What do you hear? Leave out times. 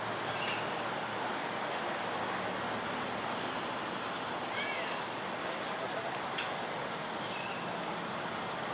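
Steady high-pitched chorus of insects trilling without a break, over soft background noise.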